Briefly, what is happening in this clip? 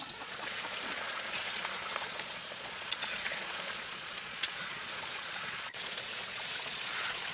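Water pouring and trickling in a steady hiss.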